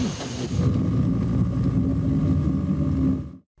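Old archival film soundtrack: a loud, noisy low rumble with indistinct voices and a faint steady high tone, cutting off abruptly about three and a half seconds in.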